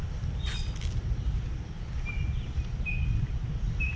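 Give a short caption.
Songbirds chirping over the steady low rumble of a slowly moving vehicle.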